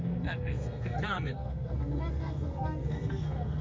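Close voices of a man and a boy talking over a steady low background rumble.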